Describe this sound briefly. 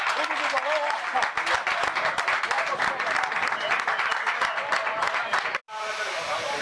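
A small group applauding, many hand claps with voices talking among them.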